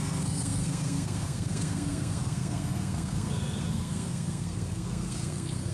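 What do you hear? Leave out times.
A motor vehicle's engine running nearby.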